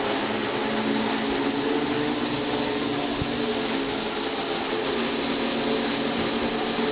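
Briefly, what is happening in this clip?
X8 coaxial multirotor (eight motors on a 450-size quad frame) hovering: its electric motors and propellers make a steady buzzing whine with a hiss over it, the pitch wavering slightly as the motors change speed to hold it in the air.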